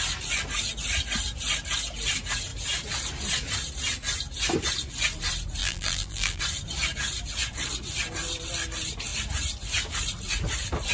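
A large curved knife sawing back and forth through the flesh and skin of a giant stingray, in a steady run of scraping strokes, about three a second.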